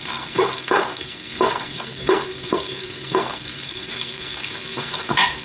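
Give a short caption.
Sliced onion and garlic sizzling in olive oil in a Moulinex Cookeo multicooker bowl on its browning setting.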